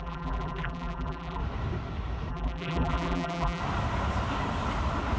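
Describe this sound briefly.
Keihan 3000-series electric train running at speed, heard from inside: a steady low rumble of wheels on rail with scattered clicks.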